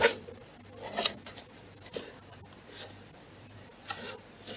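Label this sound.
cardboard box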